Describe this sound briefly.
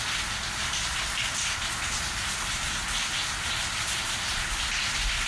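Thunderstorm rain falling steadily, with many individual drops splattering close by.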